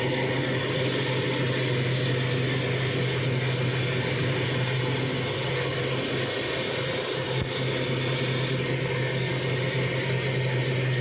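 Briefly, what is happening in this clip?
Vertical steam engine running: a steady hiss with a low hum underneath, no clear beat.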